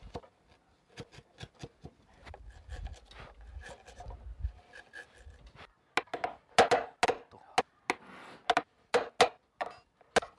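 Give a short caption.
Japanese chisel struck with a hammer into a timber beam, sharp taps in irregular runs.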